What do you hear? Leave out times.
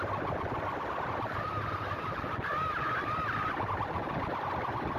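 Massed banks of horn loudspeakers blaring a loud, warbling siren-like tone over dense noise.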